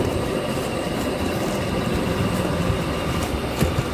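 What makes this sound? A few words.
package handling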